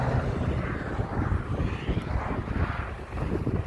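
Road traffic going by, with wind rumbling on the microphone.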